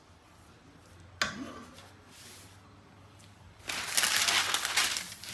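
A sharp knock about one and a half seconds in, then a large sheet of paper crinkling loudly for a second or two as it is pulled out and spread flat on the counter.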